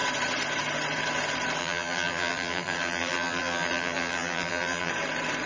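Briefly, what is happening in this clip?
Xiaomi Mijia Omni robot vacuum washing its mops in the self-cleaning base station: a steady machine whir over a hiss.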